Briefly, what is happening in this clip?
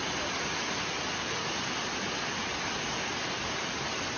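Steady rushing of a small stream of white water cascading over rocks.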